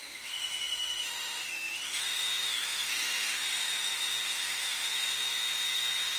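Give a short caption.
Cordless drill running a small cobalt HSS bit into a broken M6 bolt in a motorcycle engine casing, drilling a pilot hole.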